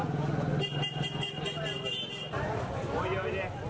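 A high-pitched horn sounds for about a second and a half, starting about a second in, with a fast pulsing to it, over voices and street noise.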